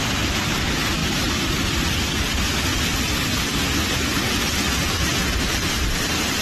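Shallow river rushing over a stony bed and spilling over a low weir: a steady hiss of running water.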